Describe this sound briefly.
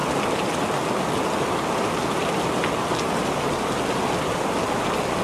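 Steady rain falling, a dense even patter of drops splashing on a wet surface, unchanging throughout.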